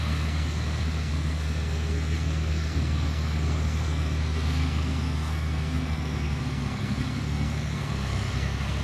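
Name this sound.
pushback tractor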